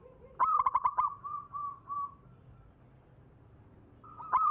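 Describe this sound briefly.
Zebra dove (perkutut) cooing.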